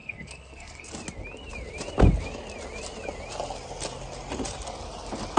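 A heavy dull thump about two seconds in and a sharp click near the end as a motorhome's bonnet is released and lifted open. Behind it runs a faint warbling tone that rises and falls about twice a second.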